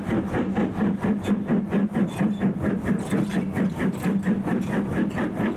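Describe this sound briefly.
LMS 4F 0-6-0 steam locomotive working hard with a passenger train, its exhaust beating in a quick, even rhythm.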